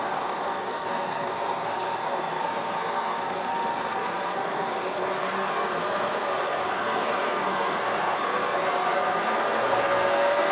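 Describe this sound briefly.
Vertical milling machine's variable-speed head running, its spindle drive making a steady hum and whine. As the speed-change handwheel is turned.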